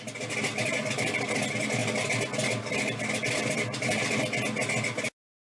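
An engine running steadily, fading in at the start and cutting off suddenly about five seconds in.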